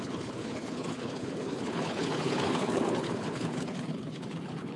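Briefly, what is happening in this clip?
Automatic car wash heard from inside the car.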